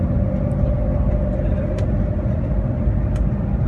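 Steady running noise inside the cabin of the Shanghai Maglev train in motion: a low rumble with a steady hum above it.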